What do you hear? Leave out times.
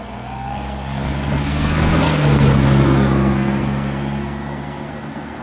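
A car drives past.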